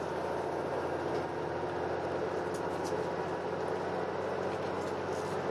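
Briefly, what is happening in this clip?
Running noise inside a KiHa 85 series diesel railcar at speed.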